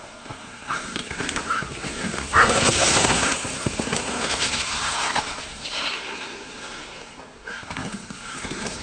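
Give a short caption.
Mountain bikes passing on a rough dirt trail, tyres skidding and rattling over rocks.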